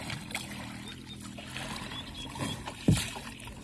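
Double-bladed kayak paddle dipping and pulling through calm water, with light splashes and water dripping off the lifted blade. Two louder low thumps come at the start and about three seconds in.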